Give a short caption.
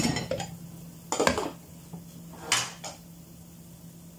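Cookware clatter as a bowl and plate are knocked against metal pots and pans while sliced onion and green beans are tipped in.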